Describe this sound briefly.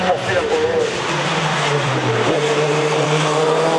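Mercedes-engined Dallara Formula 3 single-seaters at full throttle up a hill climb. The engine note repeatedly rises in pitch through each gear and drops at each upshift.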